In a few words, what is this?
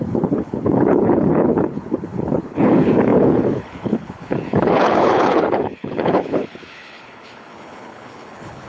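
wind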